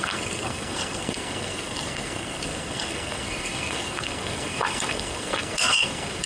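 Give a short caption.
Metal spoon clinking and scraping against a bowl of soup: a few light clicks.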